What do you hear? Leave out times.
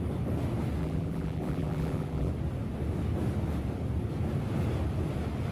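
Indian Railways passenger train coaches rolling across a steel truss bridge: a loud, steady low rumble of wheels on the rails and bridge.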